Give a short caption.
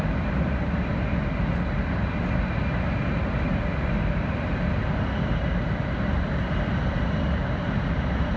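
Interior running noise of an N700-series Shinkansen train: a steady, dense low rush with a faint thin high tone over it.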